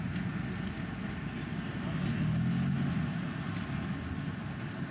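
Outdoor city ambience: a steady wash of distant traffic noise, which grows louder for about a second near the middle.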